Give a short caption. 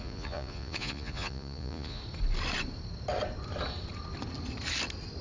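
Thin split-wood kindling sticks clacking and knocking as they are stacked crosswise over a pine cone on a log in a metal fire pit: irregular sharp wooden clicks throughout. A steady high-pitched insect drone runs underneath.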